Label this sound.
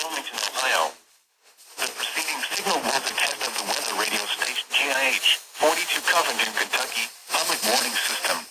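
radio broadcast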